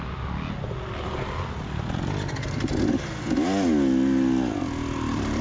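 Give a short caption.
Dirt bike engine under a rider's throttle, the revs rising and falling again and again.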